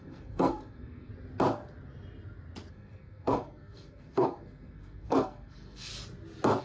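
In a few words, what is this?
cricket bat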